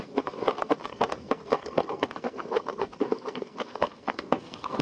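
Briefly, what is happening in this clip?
Close-miked crunching: something brittle is bitten and chewed, giving dense crisp crackles and snaps with louder cracks among them.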